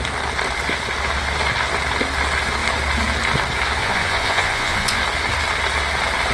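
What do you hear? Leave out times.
Onions and mushrooms frying in oil in a steel wok, with a steady sizzle.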